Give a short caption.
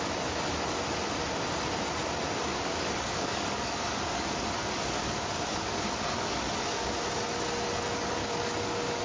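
Paper machine running: a steady, dense mechanical noise with no rhythm.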